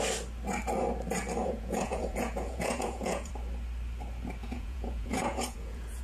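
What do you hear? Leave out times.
Scissors cutting out a sleeve pattern: spells of snipping and rustling with sharp clicks of the blades, separated by quieter pauses.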